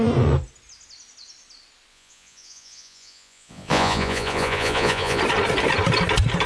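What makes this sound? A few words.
diesel engine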